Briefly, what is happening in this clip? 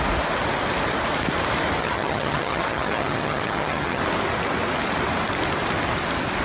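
Steady rain falling, an even hiss with a few scattered sharp taps.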